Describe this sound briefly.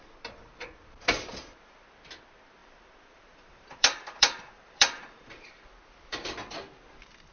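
Two-burner camp stove being opened and handled, with a couple of knocks.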